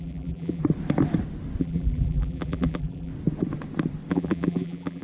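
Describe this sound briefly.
Irregular light clicks and knocks over a steady low hum.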